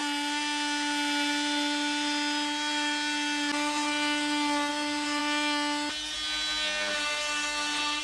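Oscillating multi-tool with a segment saw blade cutting through pine tongue-and-groove ceiling cladding, running as a steady high whine. The tone changes a little about six seconds in, and the tool stops near the end.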